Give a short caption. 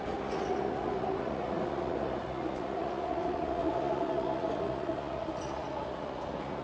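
Alstom Citadis 302 light-rail tram running, heard inside the passenger car.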